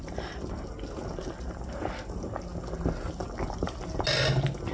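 A pot of vegetable soup simmering softly, a faint steady bubbling. About four seconds in comes one short, loud noise, most likely the serving spoon at the pot as the soup is tasted.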